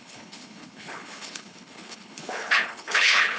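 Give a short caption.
Distilled rubbing alcohol burning in an aluminium foil tray.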